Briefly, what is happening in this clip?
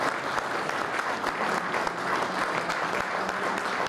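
Audience applauding: steady, dense clapping that holds at an even level.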